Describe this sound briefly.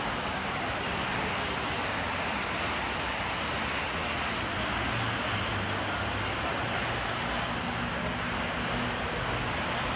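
Steady traffic noise from a busy multi-lane expressway, cars passing continuously.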